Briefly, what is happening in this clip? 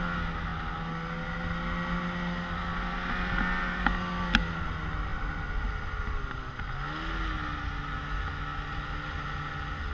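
Snowmobile engine running under way.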